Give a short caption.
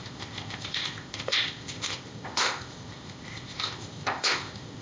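Small plastic parts bag crinkling and rustling as fingers open it and dig in, with scattered light clicks of small aluminium blocks being picked out and set down on a table. The sounds come irregularly, a few at a time, and are faint.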